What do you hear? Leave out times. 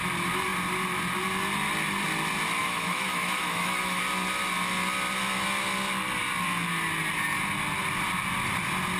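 Late model race car's V8 engine running hard at racing speed, heard from the car itself.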